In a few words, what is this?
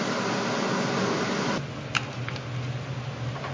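mechanical hum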